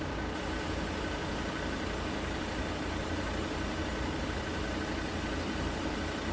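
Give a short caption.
Car engines idling in a queue at closed level-crossing barriers.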